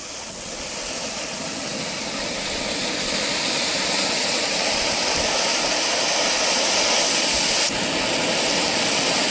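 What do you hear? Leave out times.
Panda Vulkanix firework fountain (ground volcano) burning.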